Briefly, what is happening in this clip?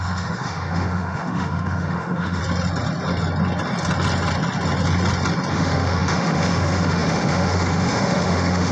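Kubota DC70 combine harvester's diesel engine running steadily under load as it cuts and threshes rice, with a steady low hum and mechanical clatter.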